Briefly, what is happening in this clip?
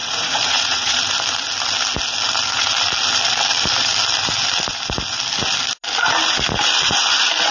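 Shallots, curry leaves and dried red chillies frying in hot oil in a pot: a steady sizzle with scattered pops and crackles.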